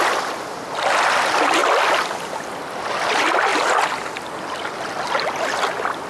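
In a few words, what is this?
water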